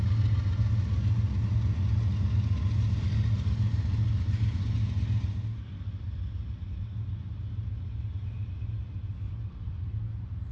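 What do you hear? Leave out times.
Diesel locomotive engines running with a steady, deep hum.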